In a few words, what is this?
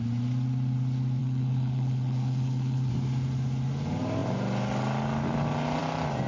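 swamp buggy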